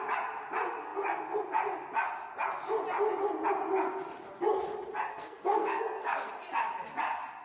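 Dogs barking and whining excitedly in quick repeated yelps, about two to three a second.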